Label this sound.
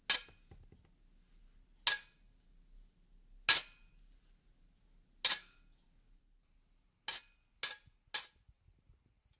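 clink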